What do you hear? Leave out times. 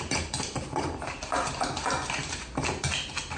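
A utensil scraping and clinking against a stainless steel mixing bowl in quick, irregular strokes, stirring a dry mix of brown sugar and spices and breaking up its lumps.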